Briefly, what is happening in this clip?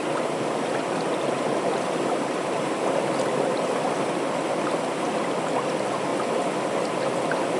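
Shallow, fast-flowing stream running over stones, a steady, even rush of water.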